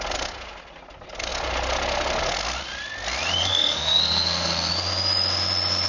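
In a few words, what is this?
diesel engine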